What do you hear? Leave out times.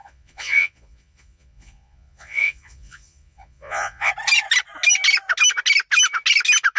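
White francolin (teetar) calling.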